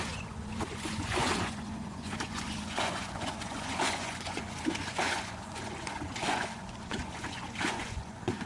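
Muddy ditch water splashing and sloshing as a bucket scoops it up and throws it out, roughly one splash every second: bailing the ditch to drain it.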